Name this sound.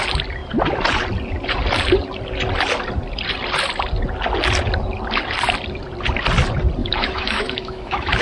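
kayak paddle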